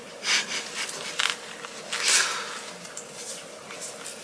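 Soft rustling and brushing of fabric and fur, a few short scuffs, as a dog sun hat is adjusted by hand on a small dog's head, over a faint steady hum.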